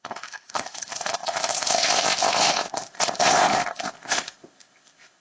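Clear plastic wrapper of a trading card pack crinkling and crackling as gloved hands tear it open, loudest about two and a half and three and a half seconds in, with a few last crinkles before it stops.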